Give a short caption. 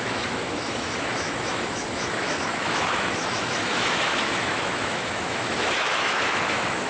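Wind and harbour-water noise.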